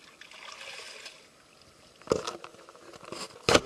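Water splashing in shallow creek water as a released steelhead goes back into the stream, with two loud splashes, one about two seconds in and one near the end, over a faint hiss.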